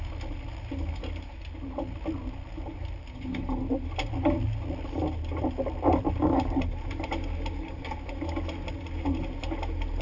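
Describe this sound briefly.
Small fishing boat under way at sea.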